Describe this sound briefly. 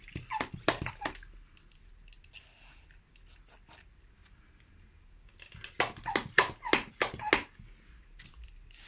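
Hand mist sprayer being worked for misting.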